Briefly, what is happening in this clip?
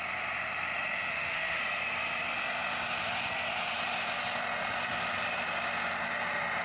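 Massey Ferguson 375 tractor's four-cylinder diesel engine running steadily under load as it pulls a land leveller over tilled soil.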